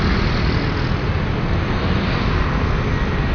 Songjiang Rd., Zhongshan Dist. - soundwalk
Walking in the small streets, Traffic Sound, Binaural recordings, Zoom H4n+ Soundman OKM II